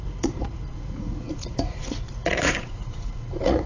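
Small metal fly-tying tools clinking and tapping as they are handled: a few separate clicks, the loudest about two and a half seconds in.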